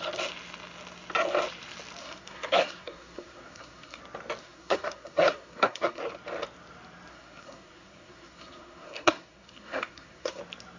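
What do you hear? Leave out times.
A small utensil clinking and scraping against a miniature aluminium frying pan as spaghetti is mixed into the sauce, with irregular taps throughout.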